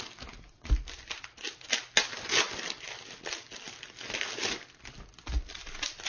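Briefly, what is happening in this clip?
Crinkling of crumpled plastic wrapping handled close to the microphone, in irregular bursts with short pauses and a few soft bumps against the table.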